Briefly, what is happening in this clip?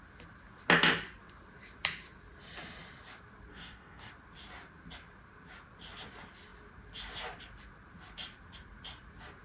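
Marker pen scratching on a sheet of paper in a string of short strokes, writing letters.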